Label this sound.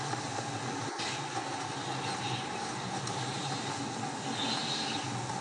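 wind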